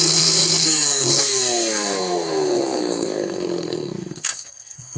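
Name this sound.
chainsaw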